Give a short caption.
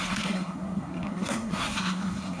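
Pages of a glossy album photo book being turned and handled: irregular papery rustles and a few crisp flicks.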